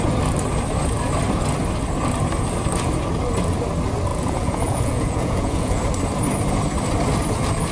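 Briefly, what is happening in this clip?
1931 Vølund Senior steam roller on the move: a steady mechanical rumble from its engine and rolling wheels, with light irregular clicking and a faint high hiss.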